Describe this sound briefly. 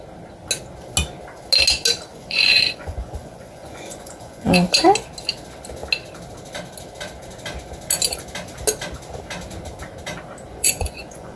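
Metal utensil scraping and clinking against the inside of a glass jar while the last pieces are worked out: irregular sharp clinks, one with a brief glassy ring.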